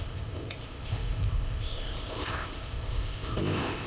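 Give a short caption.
Manual belt finger-punching machine worked by hand: irregular metal clunks and knocks as its lever and clamp bar are moved.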